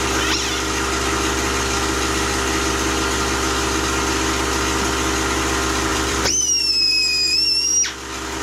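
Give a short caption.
Pneumatic air cut-off tool cutting stainless braided hose.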